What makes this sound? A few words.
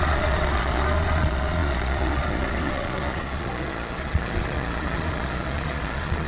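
tractor loader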